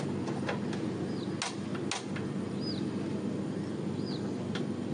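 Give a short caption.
A steady low machine hum.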